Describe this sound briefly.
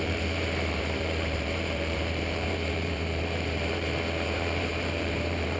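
Paramotor's backpack engine and propeller running steadily in flight, its pitch drifting slightly and swelling briefly a few times, with wind buffeting the microphone.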